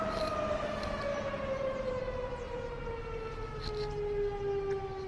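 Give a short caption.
Fire-department outdoor siren wailing.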